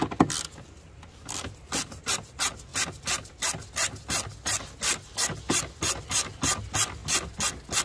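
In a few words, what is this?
ratchet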